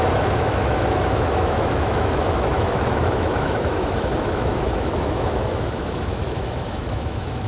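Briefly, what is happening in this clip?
Falcon 9 rocket's nine first-stage Merlin engines firing just after liftoff, a steady, dense noise with most of its weight in the low end.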